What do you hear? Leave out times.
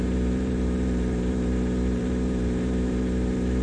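Engine-driven welding machine idling.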